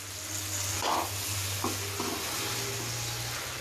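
Metal spoon stirring and scraping amla (Indian gooseberry) pickle in a pan of sizzling sesame oil and spice powder, with a sharper scrape against the pan about a second in and a couple of lighter clicks shortly after.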